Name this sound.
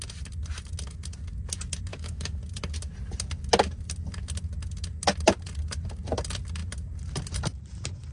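wood fire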